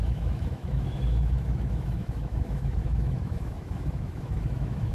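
Steady low rumble of air buffeting the microphone, with no clear sound above it.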